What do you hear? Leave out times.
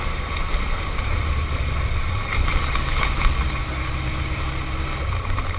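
Yamaha XJ600 Diversion's air-cooled inline-four running at a steady cruise on a dirt road, heard as a muffled, steady low rumble mixed with wind buffeting on the camera microphone.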